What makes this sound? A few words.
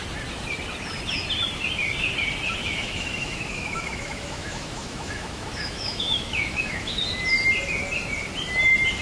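goose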